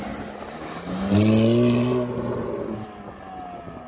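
Ferrari F430's V8 engine under hard acceleration from a standstill: a loud, slightly rising engine note sets in about a second in and dies away after about two seconds.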